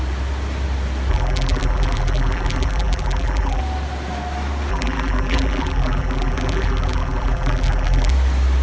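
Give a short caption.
Sand-separating plant machinery running: a steady low rumble under a broad hiss.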